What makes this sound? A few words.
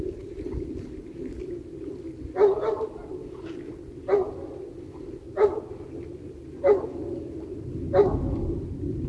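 dog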